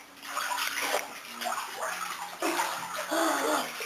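Bathwater sloshing and splashing in a filled bathtub as a child moves around in it, in bursts. In the second half her voice makes short wordless sounds over the water.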